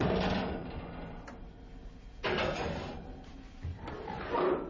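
Kitchen handling sounds: three knocks or scrapes of cookware and utensils, each trailing off over about a second.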